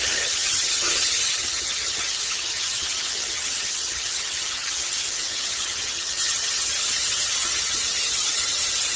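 Lamb keema tikkis sizzling steadily on a hot tawa, frying in the fat released from the mince with no oil added.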